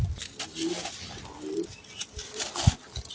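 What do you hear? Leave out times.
Dry sand-and-cement blocks crushed and crumbled in bare hands, with gritty crunching and loose sand trickling and pattering onto a sand pile.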